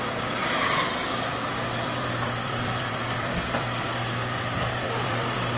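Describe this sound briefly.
A steady low hum over a constant noisy background.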